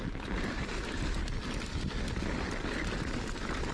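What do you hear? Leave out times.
Wind buffeting the camera microphone over the rumble and crunch of mountain bike tyres on loose dirt and gravel during a downhill ride, with frequent small knocks and rattles from the bike over the rough trail.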